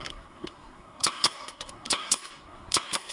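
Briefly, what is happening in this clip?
A series of sharp knocks or clacks from hand work on the plywood panels and piano hinges: a few light clicks.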